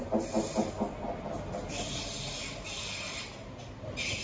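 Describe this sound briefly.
Passenger multiple-unit train pulling out of a station platform.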